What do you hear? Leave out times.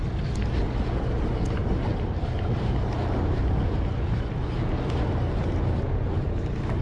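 Fishing boat's engine running steadily, a constant low drone with an even hiss of wind and water over it.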